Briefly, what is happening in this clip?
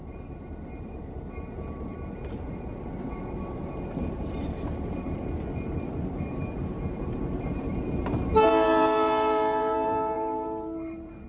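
Diesel locomotive Y&S 18 passing.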